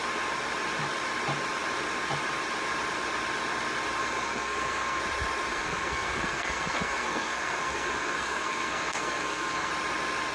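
A steady whirring hiss with a faint, even hum, broken by a few soft knocks about halfway through and one sharp click near the end.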